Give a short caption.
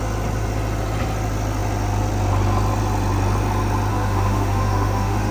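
Heavy diesel engine running steadily as a deep hum, with slight swells in level now and then.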